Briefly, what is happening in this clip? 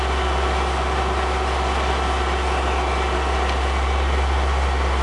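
Heavy diesel paving machinery running steadily: an Aztec SB-2500 material transfer vehicle feeding a CAT 1055D asphalt paver as it lays base mix, a steady engine hum with several steady mechanical tones.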